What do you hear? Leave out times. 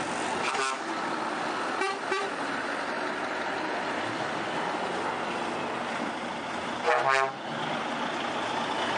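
Truck horns sounding as heavy trucks drive past.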